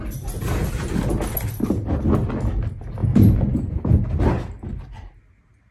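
A retriever scrambling out from under a bed onto carpet: rustling and scraping, with several louder scuffs from about one and a half seconds in, stopping abruptly near the end.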